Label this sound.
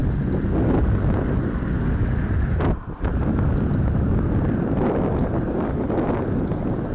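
wind noise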